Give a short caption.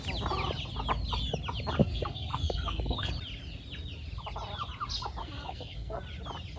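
A flock of young chickens and hens calling while they feed: a dense run of rapid, high peeps and clucks.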